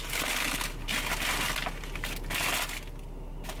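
Paper sandwich wrapper crinkling and rustling in several bursts as it is pulled open around a croissant sandwich, quieting about three seconds in.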